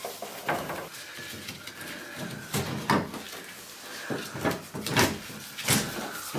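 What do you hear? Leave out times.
Yellow Romex electrical cable being fished through a plaster wall and pulled out of a cut-out box opening by gloved hands.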